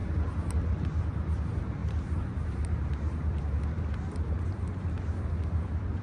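Steady outdoor street ambience with a low rumble of distant road traffic, and faint light ticks now and then.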